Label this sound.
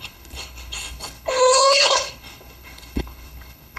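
baby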